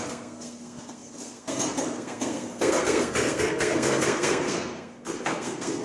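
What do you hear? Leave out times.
Rapid paintball fire: dense volleys of shots, with balls smacking hard walls and barricades.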